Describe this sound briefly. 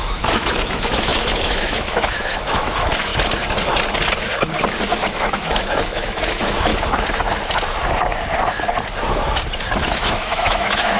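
Wind rushing over an action camera's microphone as a Scott Ransom full-suspension mountain bike descends a dry dirt trail, its tyres rolling over dirt and rocks and the bike rattling and knocking over bumps.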